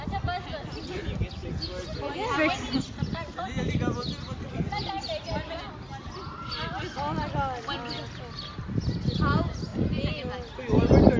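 A group of people talking over one another and calling out guesses, with a louder burst of voices near the end.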